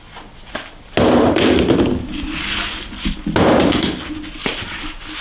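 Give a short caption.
Claw hammer striking a small mobile phone on a workbench, cracking its screen: five hard blows spread out with a few lighter taps between, each with a short ringing tail.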